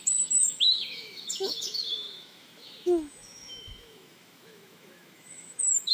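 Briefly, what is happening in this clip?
Birds calling.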